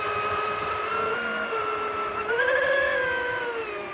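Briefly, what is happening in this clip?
Twin LMT 3060/5 brushless electric motors of a radio-controlled racing catamaran whining at speed on the water.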